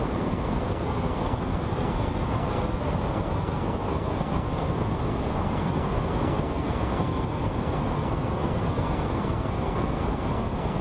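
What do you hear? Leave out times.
Powered hang-glider trike in flight: its engine and propeller running at a steady drone, mixed with wind rushing over the microphone.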